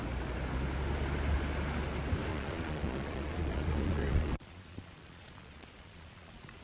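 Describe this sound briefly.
Floodwater rushing and rain falling, a steady noisy rush that jumps abruptly in level several times.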